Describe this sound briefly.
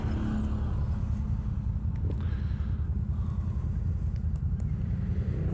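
ATV engines: one runs steadily close by throughout, while other quads rev up and down as they climb a slope.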